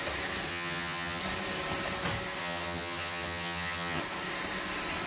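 iRobot Roomba 761 robot vacuum running as it drives over a hardwood floor: a steady motor whir and hiss with faint steady hums underneath, and a couple of light knocks about one and a half and three and a half seconds in.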